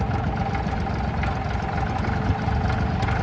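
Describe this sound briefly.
Fordson Dexta tractor's three-cylinder diesel engine running as the tractor is driven slowly. It is not as smooth as it should be, which the owner thinks may be a sticking injector.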